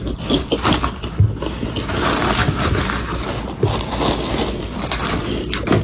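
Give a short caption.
A person chewing a bite of fried chicken sandwich topped with crispy fried onions.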